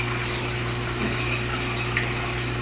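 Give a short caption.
Steady trickle and splash of aquarium water circulating, over a steady low hum, with a couple of faint clicks.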